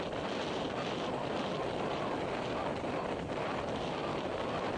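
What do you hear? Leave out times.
Wind buffeting the microphone of a helmet-mounted camera on a rider moving at speed across open ground, a loud steady rush.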